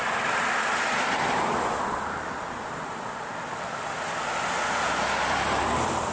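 Two vehicles passing one after the other on a paved road, their tyre and engine noise swelling and fading away, once about one and a half seconds in and again, with more low rumble, about five and a half seconds in; the second is an SUV.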